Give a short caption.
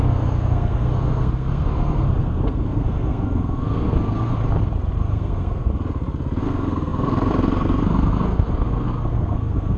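Dirt bike engine running hard on a trail ride, its pitch rising and falling with the throttle and gear changes.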